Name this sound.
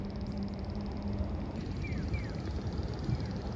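car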